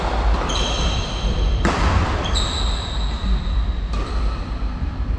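Badminton rally: several sharp racket-on-shuttlecock hits and short bursts of sports shoes squeaking on the wooden court floor.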